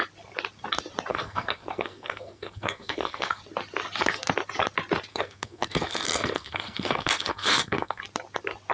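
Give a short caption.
Close-up chewing of a thick, moist piece of biltong (dried beef).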